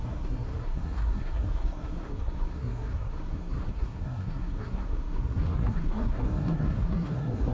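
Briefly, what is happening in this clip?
Low rumble of a car crawling through slow traffic, heard from inside its cabin.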